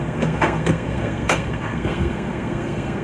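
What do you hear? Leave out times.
Wet-and-dry vacuum cleaner being handled: scattered clicks and knocks as its hose is fitted and its head is gripped, over a steady low hum.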